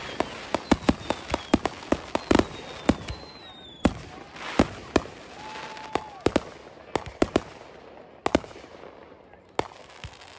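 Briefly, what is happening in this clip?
Consumer firework display: aerial shells and comets going off in quick succession with many sharp bangs, overlaid by short high whistles that fall in pitch.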